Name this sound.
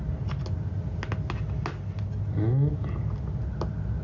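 multimeter probes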